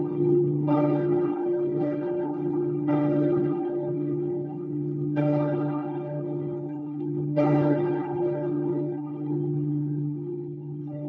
vianden, bell tower
Inside the bell tower of Vianden.
First recording - the bells starting one after the other until they all play and finish together.
Vianden, Glockenturm
Im Glockenturm von Vianden. Erste Aufnahme - die Glocken beginnen eine nach der anderen bis alle zusammen klingen und zusammen aufhören.
Vianden, clocher
À l’intérieur du clocher de l’église de Vianden.
Premier enregistrement – les cloches se lancent les unes après les autres puis jouent et s’arrêtent ensemble.
Project - Klangraum Our - topographic field recordings, sound objects and social ambiences
Vianden, Luxembourg, 4 August 2011, ~14:00